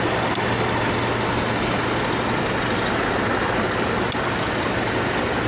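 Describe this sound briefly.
Diesel locomotive hauling a train of carriages past at a distance.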